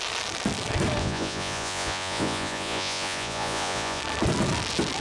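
Niagara fireworks, a long curtain of falling sparks, hissing and crackling steadily like heavy rain, with aerial shells bursting in dull booms several times.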